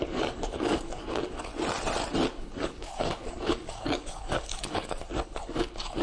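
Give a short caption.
Crunching and chewing of hard shaved ice, a dense, unbroken run of crisp crackles as lumps of packed ice are bitten and chewed.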